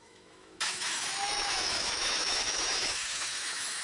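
A loud, steady rushing machine noise that starts suddenly about a second in and slowly eases off toward the end, with a faint high whine in it.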